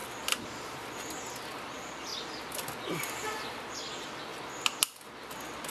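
Wire cutters snipping through the copper windings of a vacuum cleaner motor: a few sharp clicks, the loudest a close pair about four and a half seconds in, over a steady hiss with faint high chirping squeaks.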